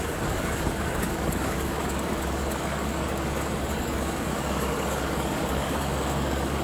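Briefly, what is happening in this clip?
Kubota MX5200 tractor's diesel engine running steadily while driving a New Holland haybine cutting hay.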